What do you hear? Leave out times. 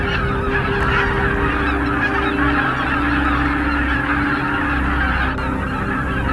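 A large flock of greater white-fronted geese calling all at once: a dense, continuous chatter of many overlapping high honks.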